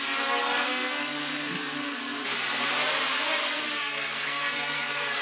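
Mini quadcopter's four small brushless motors and propellers whirring steadily in flight. The note changes about two and a half seconds in.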